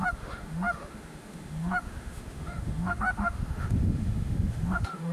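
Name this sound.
goose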